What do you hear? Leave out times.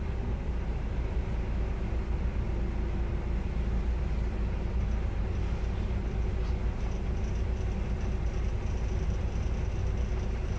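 The bus's Iveco Cursor 9 diesel engine running steadily at low revs, heard from inside the cabin.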